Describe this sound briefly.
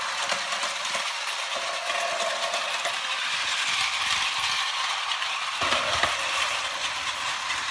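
Plarail battery-powered toy train running on plastic track: the geared motor whirs steadily while the plastic wheels clatter over the track joints.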